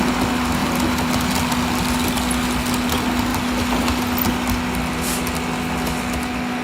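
H0 scale model trains running on the layout: a steady electric motor hum with light, irregular clicking of wheels over track joints and points, getting slightly quieter near the end.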